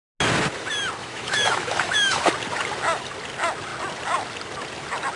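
Gulls calling again and again, short cries that bend and fall in pitch, over the steady rush of a shallow river. The sound starts suddenly a little under half a second in.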